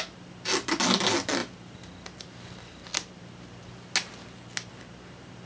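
White medical adhesive tape being pulled off its roll: a rasping rip about a second in, then scattered sharp clicks and crackles as the strip is handled. A faint steady low hum lies underneath.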